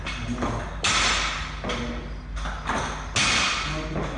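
Barbell with 15 kg rubber bumper plates dropped onto the gym floor after an overhead lift: two heavy thuds about two seconds apart, each ringing out and echoing in the hall, with lighter knocks between them.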